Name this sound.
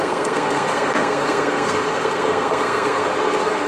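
sizzling food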